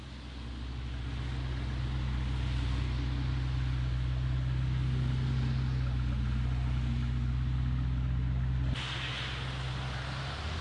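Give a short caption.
Exhaust of an ABT Audi RS6-R C8's twin-turbo V8 with its particulate filter deleted.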